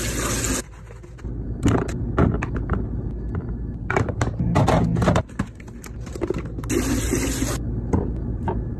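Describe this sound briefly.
Clear plastic fridge bins and lidded food containers being handled and set down, with many clicks and knocks, and a few short spells of tap water running into a sink.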